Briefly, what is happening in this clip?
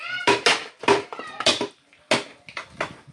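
Dry firewood logs and branches knocking and clattering as they are picked up, broken and tossed onto a pile.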